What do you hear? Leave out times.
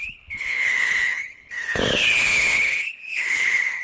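Whistling fireworks.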